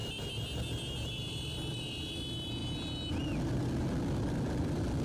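A group of small motorcycles riding past, engines running steadily. A high steady tone over them cuts off about three seconds in.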